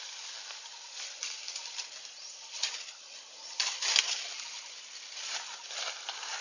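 Rustling and crackling of leaves and twigs in irregular short bursts, with a sharper snap about four seconds in.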